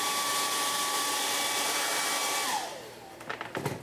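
Handheld hair dryer blowing steadily with a motor whine, drying fresh airbrush paint on a clear Lexan RC body. About two and a half seconds in it is switched off and winds down with a falling whine, followed by a few short knocks.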